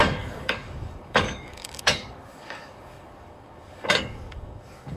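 Hammer blows on an iron girder joint: four loud metallic strikes at uneven intervals, each ringing briefly, with a couple of lighter knocks between them.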